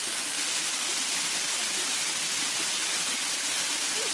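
Waterfall close at hand: a steady, even rush of water falling down a rock face and splashing.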